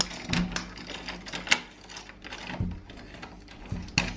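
Key working a door lock: a run of metallic clicks and rattles as it turns, with a sharper click just after four seconds in as the lever handle is pressed.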